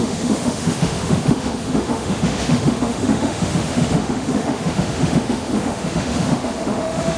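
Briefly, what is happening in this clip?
Electric commuter train running past at close range, its wheels clattering rhythmically over the rail joints and points, with a steady hiss.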